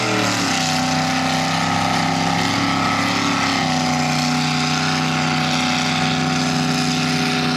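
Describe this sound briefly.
Lifted mud truck engines running hard at high revs while the big tyres churn through a deep mud pit. The engine note holds steady for most of the time.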